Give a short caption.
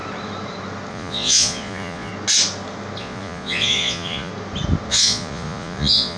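Budgerigar chattering in a fast run of short, high chirps.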